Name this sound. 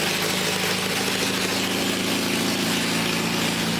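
car engine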